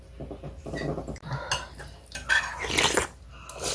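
Dish clatter as soup is poured from a stainless steel pot into a ceramic bowl: the pot knocks and scrapes against the bowl rim, with a few spoon clinks, in uneven bursts.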